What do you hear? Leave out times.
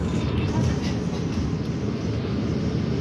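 Steady engine and road rumble heard from inside a moving bus's passenger cabin.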